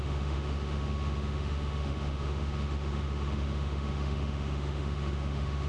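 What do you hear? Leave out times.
Cessna 150's four-cylinder Continental O-200 engine and propeller droning steadily in cruise, heard inside the cabin.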